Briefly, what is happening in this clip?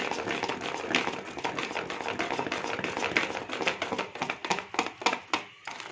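Wire whisk beating thick semolina cake batter in a stainless-steel bowl: fast clicking and scraping of the tines against the bowl.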